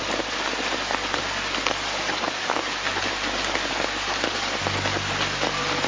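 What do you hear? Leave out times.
Steady rain falling: a dense, even hiss with many separate drop hits.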